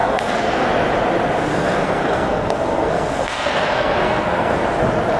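Ice hockey play in an indoor arena: a handful of sharp clacks of sticks and puck on the ice and boards, the sharpest about three and a half seconds in, over a steady hall din.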